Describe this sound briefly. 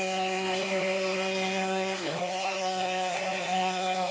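Stihl two-stroke chainsaw cutting through a felled mahogany log, its engine held at a steady high pitch under load with brief dips.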